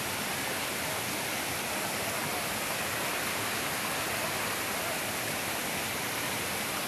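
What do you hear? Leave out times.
Waterfall and the stream below it rushing over rocks, a steady, even rush of water.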